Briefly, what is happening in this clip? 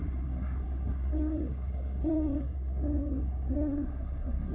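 Owl hooting in a quick series of about ten short hoots, over a steady low rumble.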